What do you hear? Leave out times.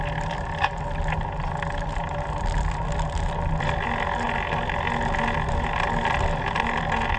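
Steady traffic and road noise heard from a moving recumbent trike.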